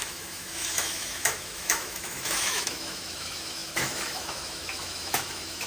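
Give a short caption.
Irregular metal knocks and clanks, some ringing briefly, from bicycle parts being struck and handled in factory work, over a steady machinery hum.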